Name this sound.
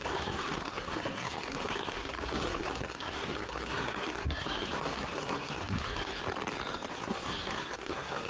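rain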